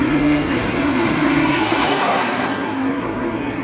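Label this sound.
siren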